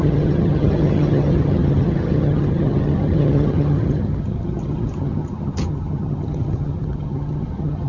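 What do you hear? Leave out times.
Road and engine noise inside a moving car.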